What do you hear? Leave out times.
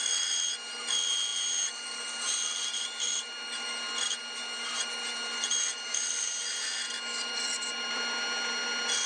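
Bandsaw running steadily while its blade cuts through a thick walnut gunstock blank. The hiss of the cut rises, falls and briefly breaks off as the board is fed and steered along the outline.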